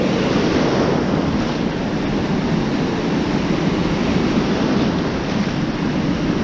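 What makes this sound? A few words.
ocean surf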